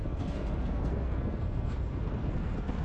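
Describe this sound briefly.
A vehicle's engine running steadily while it travels, under a heavy low rumble, with a faint pitched hum that drifts slightly in pitch.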